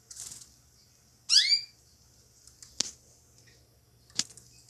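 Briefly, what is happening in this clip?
Caged canaries.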